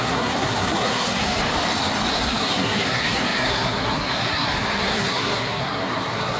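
Breezy wind rushing through trees, with gusts buffeting the microphone in a low rumble; a stronger gust swells about a second in and eases off.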